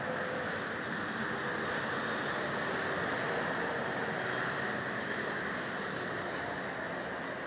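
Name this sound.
road traffic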